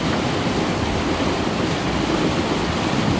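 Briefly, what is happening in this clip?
River Conwy rapids: water rushing over and between rocks in a gorge, a steady, even rushing noise with no breaks.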